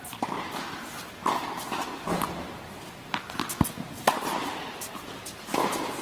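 Tennis balls struck by rackets and bouncing on an indoor hard court: a run of sharp pops about once a second, each ringing briefly in the hall.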